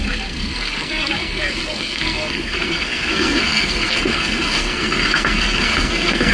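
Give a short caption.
Ambience of a sailing yacht under way: a steady rush of wind and water with scattered knocks and clicks from rigging and deck gear, and voices.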